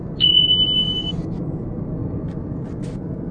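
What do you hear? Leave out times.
Small clicks and rustles of hands working copper bonsai wire around the twigs of a yangya bonsai, over a steady low background rumble.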